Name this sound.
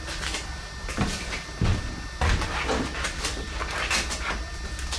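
knocks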